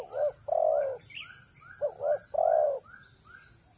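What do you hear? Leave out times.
Spotted dove cooing.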